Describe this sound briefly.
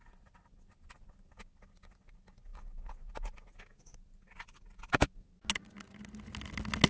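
Hands handling small plastic parts and a screwdriver while assembling a speaker terminal block and wired enclosure: scattered clicks and taps.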